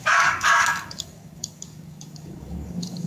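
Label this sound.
dog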